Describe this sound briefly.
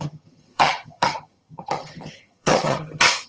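Trading-card packaging being handled and opened by hand.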